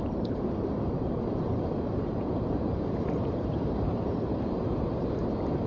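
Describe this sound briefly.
Steady low rumbling of wind buffeting an action camera's microphone outdoors.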